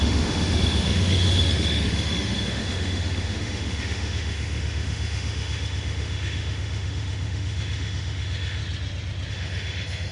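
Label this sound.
train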